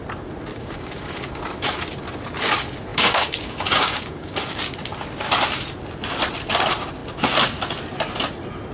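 Footsteps crunching on a gravel floor: about a dozen uneven steps, irregularly spaced, over several seconds.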